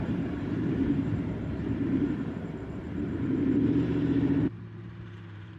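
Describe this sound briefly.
Four-wheel-drive engines revving as they labour through soft sand.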